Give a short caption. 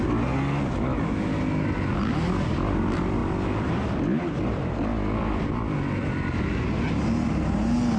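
Kawasaki dirt bike engine revving hard up and down without a break as the rider accelerates out of turns and backs off into them, heard from on the bike over a rush of wind.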